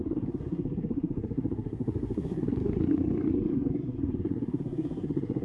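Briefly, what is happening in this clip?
Yamaha MT15's single-cylinder engine running through an SC Project full-system exhaust while being ridden, its pitch rising and falling over and over as the throttle opens and closes.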